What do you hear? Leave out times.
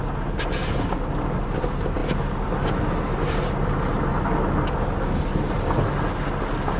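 Scania R580 truck's V8 diesel engine running under way.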